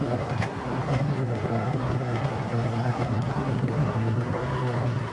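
Cockpit noise of a Bombardier Challenger 300 on its landing rollout: a steady low rumble from the engines and the wheels rolling on the runway, with a few faint clicks.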